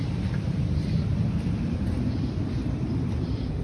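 Wind buffeting a phone's microphone outdoors: an uneven, gusty low rumble with a faint hiss above it.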